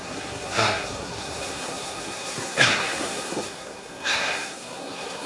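Surf breaking on the beach as a steady wash, with a man breathing hard in about four short, gasping breaths as he fights a fish on a surf rod.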